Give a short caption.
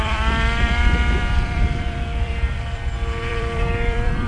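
Electric RC delta plane in flight: its propeller and Overlander Big Bell 1000kv brushless motor make a steady whine overhead, with a pitch that drifts slowly up and down.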